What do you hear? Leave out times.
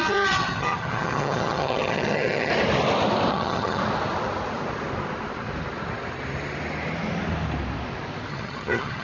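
Heavy trucks driving past close by in a convoy, engine and tyre noise swelling as each one passes, with truck horn blasts.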